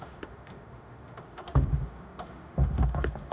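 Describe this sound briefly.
Handling noise from a phone camera being moved about.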